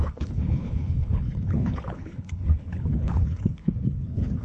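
Wind rumbling unevenly on the microphone of a kayak out on a lake, with scattered small splashes and knocks of water and paddle.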